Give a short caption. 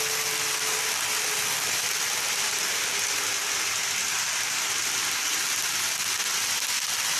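N-gauge model trains running on the track: a steady rolling hiss of wheels and motors.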